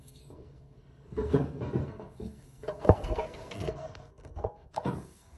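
Close handling noise from a phone being adjusted on a table: rustling and a few sharp knocks, the loudest a little over two and a half seconds in.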